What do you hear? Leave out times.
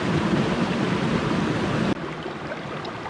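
Shallow rocky mountain creek running over stones, a steady rush of water.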